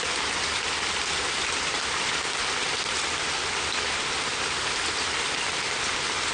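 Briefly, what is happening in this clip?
Heavy rain falling on a metal barrel whose top is covered with pooled water: a steady rush of dense splashing patter, with occasional louder single drop hits standing out.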